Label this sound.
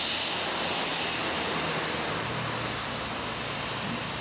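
steam locomotive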